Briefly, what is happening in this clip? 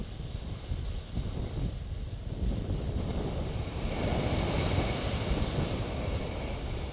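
Wind buffeting a pole-mounted camera's microphone as a paraglider flies.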